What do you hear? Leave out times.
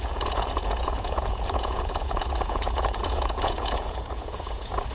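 Bicycle rolling fast over a rough dirt forest road: a steady low rumble of wind buffeting the camera microphone, with tyre noise and frequent short rattles and knocks from the bumps.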